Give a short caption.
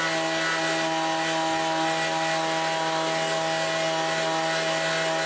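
Electric kitchen mixer grinder running with its stainless-steel jar grinding torn bread slices into crumbs: a loud, steady motor hum.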